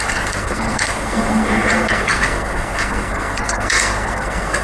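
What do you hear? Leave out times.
Computer keyboard keystrokes, a handful of separate clicks spaced irregularly.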